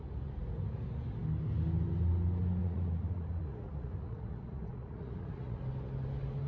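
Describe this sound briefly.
Road traffic noise: a steady low rumble of passing vehicles.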